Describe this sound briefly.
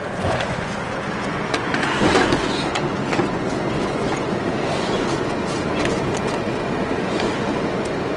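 Steady vehicle and road noise.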